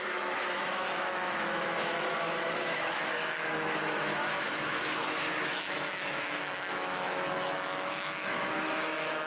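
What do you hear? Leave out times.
Four-cylinder stock cars racing on a short oval track, their engines running hard, with engine pitch rising and falling as cars go past.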